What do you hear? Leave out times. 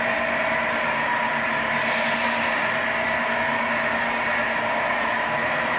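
RC truck sound module playing a simulated diesel engine through a small speaker, a steady running note.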